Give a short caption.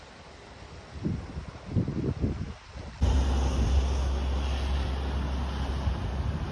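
Outdoor ambience from several short phone-recorded clips, mostly wind buffeting the microphone in uneven gusts.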